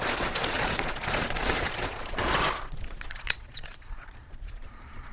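Clear plastic bag crinkling and rustling as it is handled for about three seconds, then quieter with a few sharp clicks.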